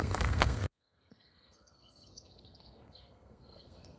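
About a second of rustling and fabric handling that cuts off abruptly, followed by faint morning birdsong: many small birds chirping in short overlapping calls.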